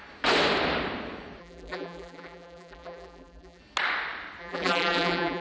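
A group of sabre fencers stamping their feet together on the hall floor in a footwork drill: six heavy thuds, the loudest about half a second in and near the end, each leaving a long echo in the large hall.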